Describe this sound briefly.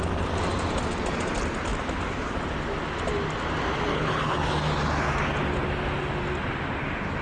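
Wind rushing on the microphone and road noise from a ride on an electric scooter along a city street.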